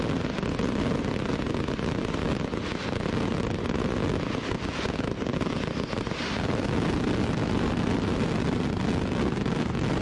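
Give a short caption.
Aerial fireworks display: a dense, continuous barrage of shells and salutes bursting in rapid succession, their bangs running together into one loud rumble.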